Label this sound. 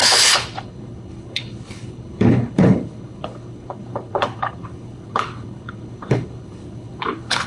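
drill driver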